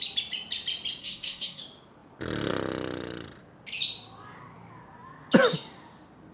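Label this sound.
lovebird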